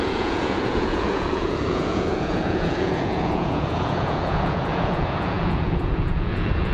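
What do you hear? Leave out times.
McDonnell Douglas MD-82 jet airliner passing on landing approach: steady, loud jet engine noise from its two rear-mounted Pratt & Whitney JT8D turbofans.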